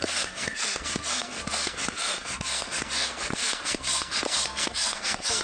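Hand balloon pump being worked in quick, regular strokes, each one a rasping rush of air, inflating a clear latex confetti balloon. The strokes stop near the end.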